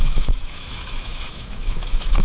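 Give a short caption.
Wind buffeting the microphone and the uneven rumble of a mountain bike rolling over a dirt singletrack, with a few short clicks and rattles from the bike.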